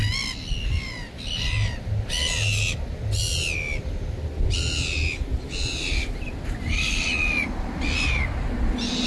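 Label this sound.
bird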